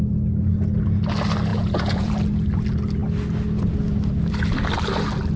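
Fishing boat's motor humming steadily, with two short bursts of noise about one and a half seconds in and again around four and a half seconds in.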